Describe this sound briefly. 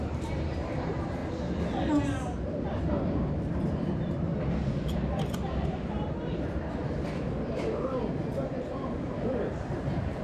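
Indistinct chatter of riders and crew in a roller coaster loading station, with a few brief metallic clinks.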